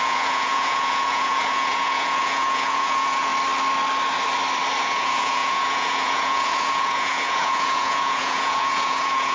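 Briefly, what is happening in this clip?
Handheld hair dryer blowing steadily with a high motor whine.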